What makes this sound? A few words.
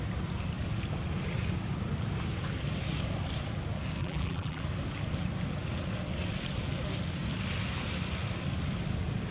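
wind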